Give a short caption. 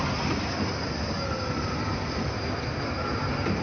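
Small indoor roller coaster's cars running along the steel track with a steady rumble.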